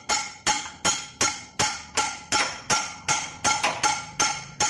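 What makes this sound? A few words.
hammer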